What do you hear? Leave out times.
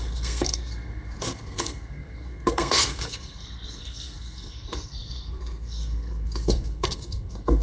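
Cat playing with a string by a cardboard box.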